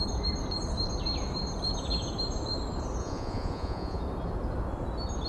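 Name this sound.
chirping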